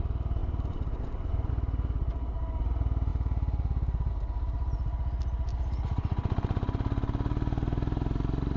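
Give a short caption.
Royal Enfield Himalayan's single-cylinder engine running under way, over a steady rumble of wind on the microphone.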